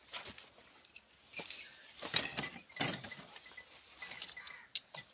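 Thin metal wire tool tapping and scraping inside a glass bottle, a scattered series of clinks, the loudest about two and two and a half seconds in.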